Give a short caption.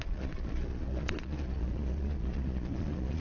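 1974 Ford F250's engine running steadily at low speed as the truck creeps forward and comes to a stop.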